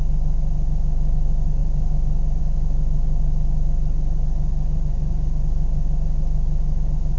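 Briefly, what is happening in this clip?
Car engine idling.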